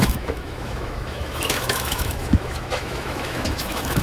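Low steady hum of the boat's idling Suzuki outboard motors, with wind and water noise and a few scattered knocks.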